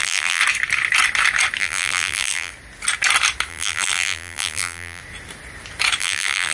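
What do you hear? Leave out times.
Plastic swivel head of a handlebar camera mount being turned by hand, clicking rapidly as it rotates, in two long runs of clicks with a few single clicks between.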